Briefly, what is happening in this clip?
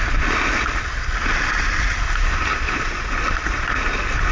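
Wind buffeting the microphone of a handheld camera while riding down a ski slope.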